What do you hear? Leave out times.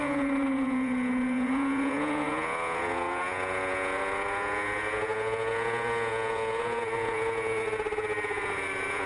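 Yamaha R6 sport bike's inline-four engine at racing speed, its revs climbing and dropping over and over as it shifts through the gears, braking into corners and accelerating out.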